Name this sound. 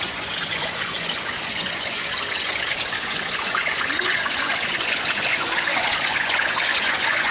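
stream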